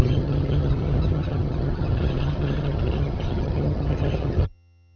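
Outdoor ambience: a fluctuating low rumble with faint, scattered bird-like chirps, cutting off suddenly after about four and a half seconds.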